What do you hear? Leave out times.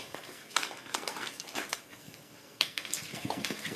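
Basset hound puppy eating from his food bowl on a hard floor: irregular clicks, knocks and chewing noises throughout.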